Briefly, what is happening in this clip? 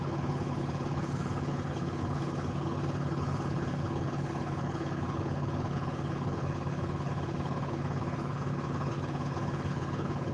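Air compressor motor running with a steady hum.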